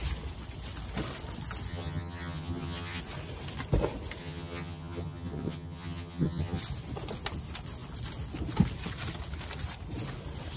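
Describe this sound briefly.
Guinea pigs eating: faint scattered crunching of carrot slices and rustling of grass and straw, with a few brief soft low calls.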